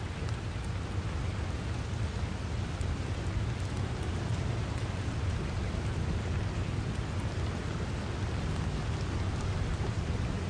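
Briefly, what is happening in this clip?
Steady heavy rain falling on grass and foliage: a dense even hiss scattered with sharper drop taps, over a low rumble.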